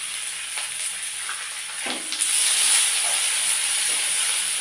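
Sliced onions and green chilli sizzling in hot oil in a steel kadai, with a few scrapes and clinks of the spatula against the pan as they are stirred. The sizzle grows louder about two seconds in.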